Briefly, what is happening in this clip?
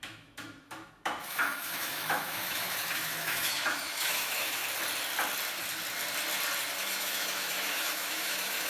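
Corded electric drill boring at the top of an aluminium window frame in two long, loud runs.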